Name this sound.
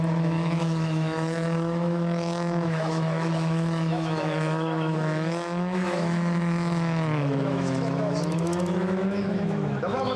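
car engine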